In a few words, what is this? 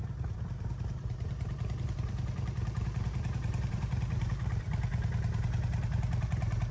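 motorcycle engine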